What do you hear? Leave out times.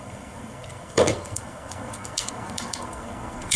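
Lego bricks clicking as they are handled and pressed together by hand: scattered sharp plastic clicks, some in quick runs of three or four, with quiet gaps between.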